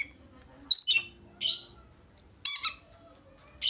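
Rainbow lorikeet giving a series of short, harsh, high-pitched screeches, about five, roughly one a second.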